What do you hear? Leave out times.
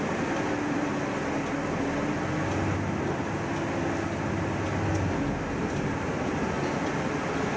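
Bus engine and road noise heard from inside a moving city bus: a steady rumble with an engine hum that drifts a little in pitch.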